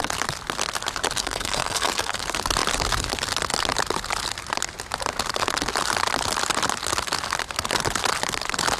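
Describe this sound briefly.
Rain pattering close to the microphone: a dense, steady crackle of many small drop hits.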